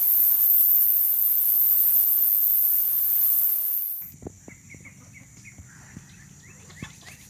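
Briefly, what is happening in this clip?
Goats and sheep bleating.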